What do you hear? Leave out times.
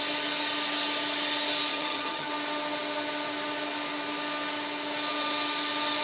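Workshop machinery running steadily.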